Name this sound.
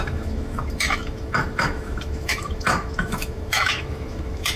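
utensils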